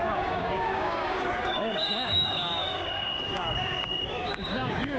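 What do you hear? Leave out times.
Spectators in a gymnasium talking and shouting over one another, a steady wash of many voices, with a few short high-pitched tones.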